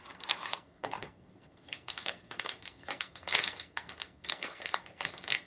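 Blind-box pin packaging crinkling and rustling in the hands as it is opened, in irregular bursts.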